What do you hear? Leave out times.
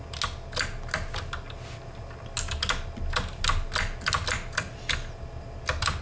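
Computer keyboard keys being pressed.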